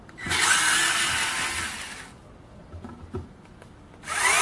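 WORX WX240 mini electric screwdriver driving a large Phillips-head PK screw into a pre-drilled wooden board. It runs in two spells of about two seconds each, the second starting near the end, with a pause and a couple of small clicks between.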